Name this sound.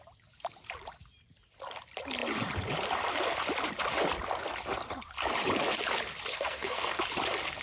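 water splashing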